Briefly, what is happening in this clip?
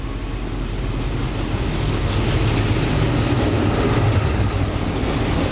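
A locomotive-hauled intercity passenger train passing through a station without stopping.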